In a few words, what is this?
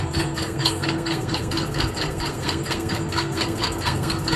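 ticking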